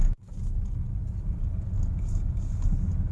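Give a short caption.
Car cabin noise while driving on a narrow paved road: a steady low rumble of engine and tyres.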